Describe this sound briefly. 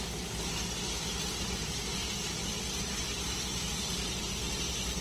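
Jet aircraft engine noise on the ramp: a steady, loud roar that slowly grows quieter.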